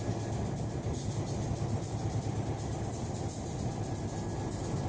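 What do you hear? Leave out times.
Diesel-electric locomotive engine idling steadily, a constant low hum while the turntable carrying it slowly turns.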